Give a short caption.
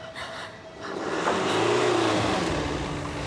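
A Jeep Renegade SUV driving up and pulling to a stop.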